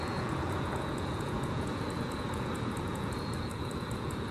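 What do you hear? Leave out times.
Grasshoppers stridulating: trains of rapid, high, dry ticks that come and go, over a steady low rumble.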